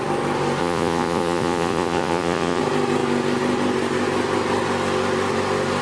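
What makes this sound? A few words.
motorcycle engine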